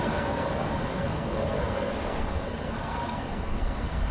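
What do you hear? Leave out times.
Airbus A320 jet engines just after passing overhead, the whine falling in pitch and the rumble fading as the jet rolls away down the runway.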